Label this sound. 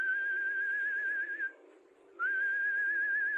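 whistling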